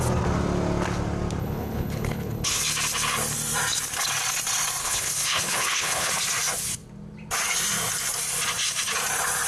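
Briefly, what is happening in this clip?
Compressed air hissing loudly in long bursts with sharp starts and stops.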